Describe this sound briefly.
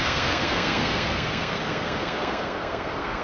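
A wave breaking and washing up a shingle beach of pebbles.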